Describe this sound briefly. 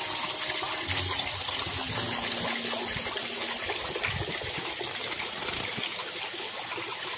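Water trickling steadily, as from a small water feature running over stones.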